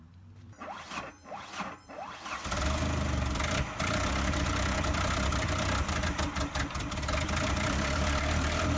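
A few light knocks, then a forklift's engine comes in about two and a half seconds in and runs steadily, growing louder near the end.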